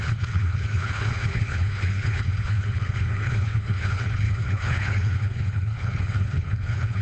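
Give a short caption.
Engine of an off-road vehicle running steadily at riding speed, with a constant rush of wind noise over it.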